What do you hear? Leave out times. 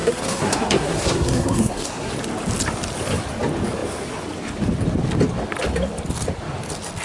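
Wind on the microphone and water moving around an open boat, with scattered knocks and scrapes as halibut are filleted with a knife and handled on the boat's metal fish-cleaning table.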